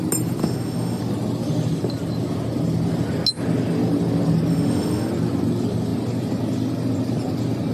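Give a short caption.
A steady mechanical hum, with about five sharp metallic clinks spread through it.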